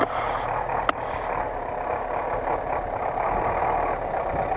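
GAZ-66 truck's engine running steadily as the truck crawls through boggy, wet ground. A single sharp click about a second in.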